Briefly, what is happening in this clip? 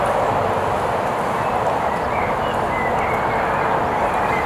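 A horse trotting on an arena surface, its hoofbeats soft and muffled under a steady background hiss.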